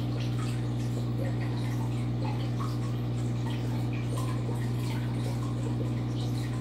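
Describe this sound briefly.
Aquarium water trickling and dripping with many small irregular splashes, over a steady low hum from the tank's equipment.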